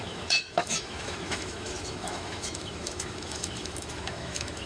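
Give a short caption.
Iron cleaver knocking and scraping on a stone slab.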